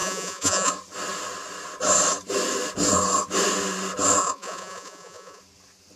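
A woman breathing hard into a tube in a run of short, gasping breaths that grow weaker and die away near the end.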